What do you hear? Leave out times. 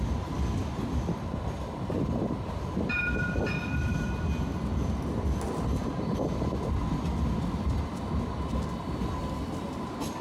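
Alstom Citadis X05 light rail tram running past on street track and slowing into a stop.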